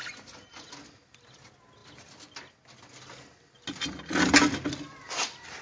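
Budgerigars chirping and chattering in their cage, with a louder burst of noise about three and a half seconds in.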